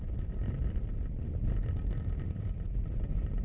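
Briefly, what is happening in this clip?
Harley-Davidson Twin Cam 96 air-cooled V-twin cruising steadily at about 2600 rpm in sixth gear at 60 mph, mixed with a deep, steady rush of wind over the microphone at highway speed.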